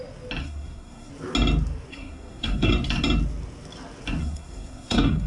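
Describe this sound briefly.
Metal ring mould and its handled press knocking and clinking against the pan while harcha dough is pressed into shape.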